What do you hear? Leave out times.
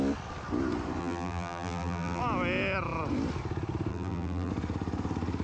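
Beta 200 RR's two-stroke engine being ridden at low speed, its pitch rising and falling over and over with the throttle.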